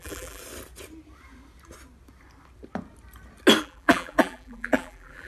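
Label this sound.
cough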